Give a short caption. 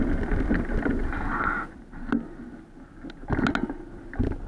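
Bicycle rolling along a gravel path: a steady rumble of tyre noise and rattling, with scattered clicks.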